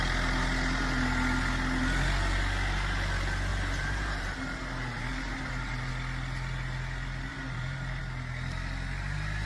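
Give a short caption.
Kubota M8540 tractor's diesel engine working under load while it pushes soil with a front dozer blade, with a steady high whine over the engine.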